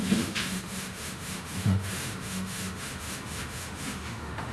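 Paint being applied to a metal shelf in quick back-and-forth strokes, a dry rubbing swish repeating about four times a second, fading a little toward the end as the paint runs thin.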